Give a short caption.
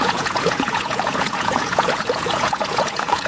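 Water trickling steadily.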